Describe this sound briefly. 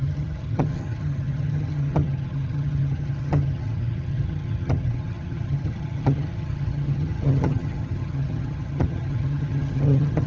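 Inside a car cabin.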